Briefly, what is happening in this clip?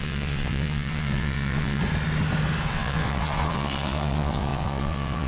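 Wind buffeting an action camera's microphone while riding a bicycle along a paved trail, with tyre noise.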